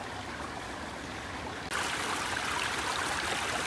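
A small brook babbling steadily over branches and stones. About two seconds in, the water sound becomes louder and brighter.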